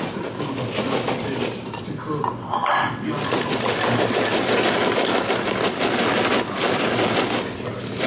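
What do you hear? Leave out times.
Popped popcorn poured from a paper microwave popcorn bag into bowls: a dense patter of kernels landing and rattling, with the bag crinkling as it is shaken.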